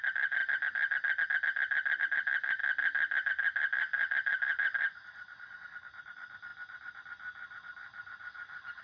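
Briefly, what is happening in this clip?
Toads calling in long, rapid trills steady in pitch, loud trills alternating with quieter ones.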